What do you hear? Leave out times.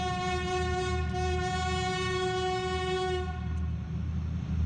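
2TE10U diesel locomotive approaching with a freight train: the steady low rumble of its two-stroke 10D100 diesel engines grows louder as it nears.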